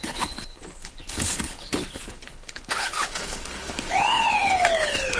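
Scattered clops and knocks, then a police siren that whoops up and slides slowly down in pitch. A louder pitched blare starts just before the end.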